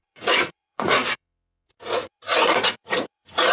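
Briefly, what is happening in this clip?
A spoon scraping round a pan, stirring a thick cornflour-and-milk paste as it thickens.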